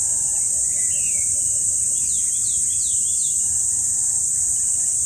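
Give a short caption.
Outdoor ambience of birds calling over a steady high-pitched insect drone.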